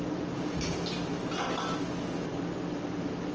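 Spice containers handled over a food processor on a kitchen counter: a few short clinks and rattles, roughly a second apart, over a steady low hum.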